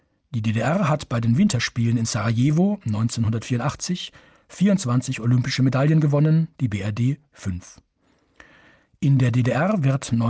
schnackenburg - deutschlandpolitisches bildungszentrum
Produktion: Deutschlandradio Kultur/Norddeutscher Rundfunk 2009
8 August 2009, 21:10